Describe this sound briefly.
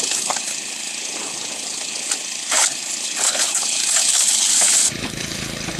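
Hydraulic rescue-tool power unit running steadily while a Holmatro hydraulic tool works a car door, with scattered sharp cracks and snaps of metal and plastic as it bites.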